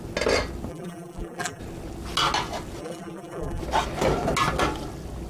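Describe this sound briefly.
Metal knife and slotted spatula scraping and clinking against the bottom of a metal roasting pan as a baked meatloaf is cut and pried loose.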